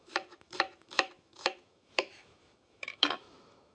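Knife chopping on a cutting board: about seven short, sharp strokes at an uneven pace, with a short pause midway.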